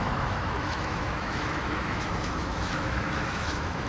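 Steady rushing background noise, like distant traffic, with a few faint soft steps on grass.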